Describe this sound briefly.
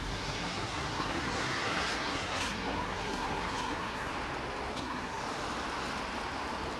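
Road traffic passing over a bridge.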